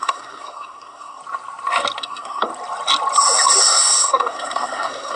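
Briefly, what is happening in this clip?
Underwater sound from scuba diving: faint clicking and crackling.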